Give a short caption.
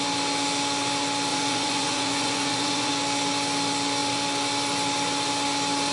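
TIG welding arc on carbon steel pipe during a laywire root pass, hissing steadily without a break, with an even hum of two steady tones underneath.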